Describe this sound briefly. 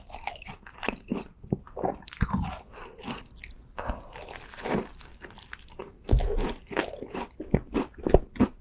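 Close-miked eating sounds of biting into and chewing a sweet red bean cream tart, with the pastry shell crunching in quick, irregular bursts between bites.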